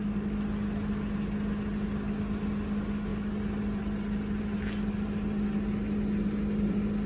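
Honda Civic hatchback's engine idling steadily, an even low hum with no change in pitch.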